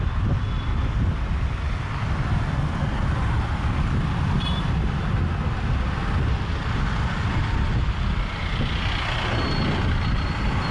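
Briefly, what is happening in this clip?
Motorcycle riding slowly through busy town traffic: a steady heavy rumble of engine and wind, with motorbikes, tuk-tuks and trucks passing close.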